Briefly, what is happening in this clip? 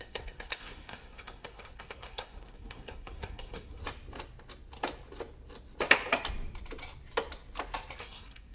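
Small screwdriver turning screws out of an HP Officejet 6500 inkjet printer's plastic frame, with irregular light clicks and taps of metal on plastic as the parts are handled.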